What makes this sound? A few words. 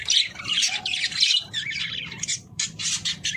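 budgerigar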